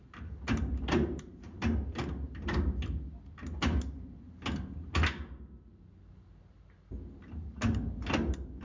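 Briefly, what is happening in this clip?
Irregular metallic clicks, clanks and knocks, as of metal parts and tools being handled and fitted.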